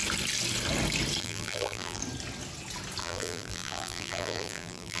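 Tap water running and splashing onto lettuce leaves in a stainless-steel bowl in the sink, as hands rub the leaves under the stream. It is louder for about the first two seconds, then softer.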